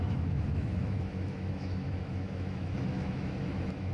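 The last syllable of a man's shouted drill command ends at the very start. It is followed by a steady, low outdoor rumble with no voices.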